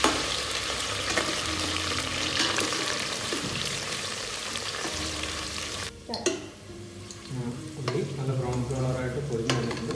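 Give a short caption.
Sliced onions deep-frying in hot oil in a stainless steel pot, a loud steady sizzle, stirred with a slotted metal spatula that clicks against the pot now and then.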